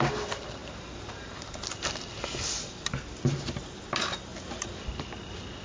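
Sealed trading-card packs being handled: a scatter of sharp clicks and taps, with a brief crinkle of the plastic wrapping a little before the middle.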